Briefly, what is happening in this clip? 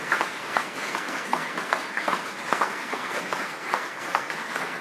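Audience applauding, breaking out suddenly and holding steady.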